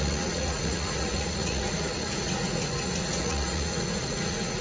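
Gas brazing torch flame burning steadily, a continuous low rumble with a hiss, as it heats the copper charging pipe on a refrigerator compressor for brazing.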